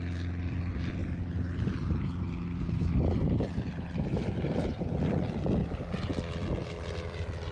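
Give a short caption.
Light propeller planes flying overhead, their engine and propeller making a steady drone that grows louder as the first plane nears.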